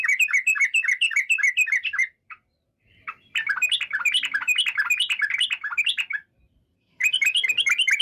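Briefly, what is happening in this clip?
Yellow-vented bulbuls (trucuk) chattering in a wild fight.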